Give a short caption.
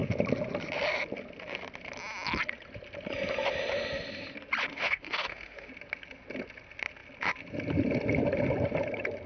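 A diver breathing underwater through a regulator.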